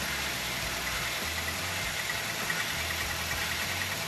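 Car engine idling steadily at about 700 RPM.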